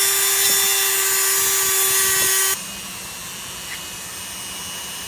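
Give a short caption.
Dremel rotary tool spinning a 540 cutoff wheel at high speed, cutting a slot into a clear plastic GoPro housing: a loud, steady whine.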